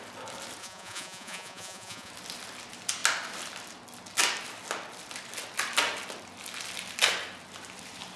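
Pink bubble-wrap pouch crinkling and rustling as it is handled and pulled open, with several sharp, louder crackles in the second half.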